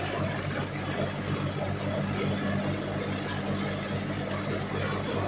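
Belt-driven wheat thresher running steadily while wheat is fed into it. Its engine drive gives an even low hum, over a continuous rush from the spinning drum and the straw.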